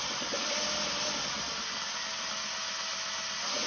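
Electric drill driving a paddle mixer, running steadily as it stirs catalyzed primer in the can.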